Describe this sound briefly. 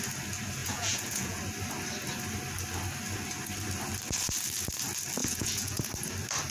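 Bread frying in hot oil in a nonstick pan.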